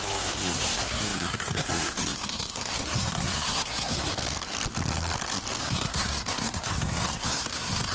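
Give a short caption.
Battery-powered Total string trimmer cutting grass with its 2.5 mm nylon line: a dense, crackling whir as the spinning line whips through the grass.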